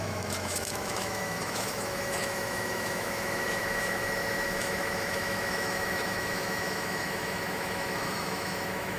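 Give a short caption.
Altec DC47TR digger derrick running off the truck's engine, with a steady hydraulic whine as the outriggers are lowered and pressed onto gravel, and some crunching and cracking of gravel.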